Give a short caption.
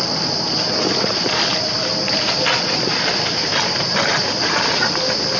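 Steady, shrill chorus of insects.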